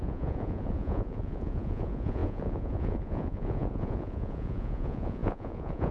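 Airflow rushing over a camera microphone in paraglider flight, a loud, steady wind noise with a cluster of sharper buffets about two-thirds of the way through.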